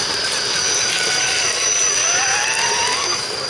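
Electric motor and gear drive of 1:10 scale RC crawler trucks whining as they crawl. The whine rises in pitch through the middle as the throttle opens, with scattered light clicks.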